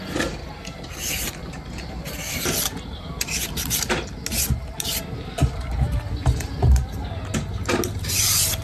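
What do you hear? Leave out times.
Handheld Y-peeler rasping the skin off sweet potatoes in quick, irregular strokes.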